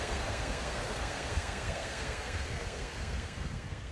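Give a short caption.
Ocean surf washing onto the beach.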